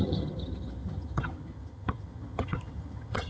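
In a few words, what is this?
basketball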